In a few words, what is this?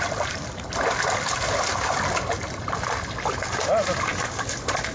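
engine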